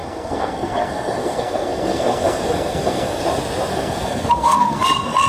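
LNER Class A3 steam locomotive 60103 'Flying Scotsman' and its coaches rolling past at close range as they arrive, a steady heavy rumble of wheels on the rails. About four seconds in, a short high squeal lasts about a second, with a few sharp clicks.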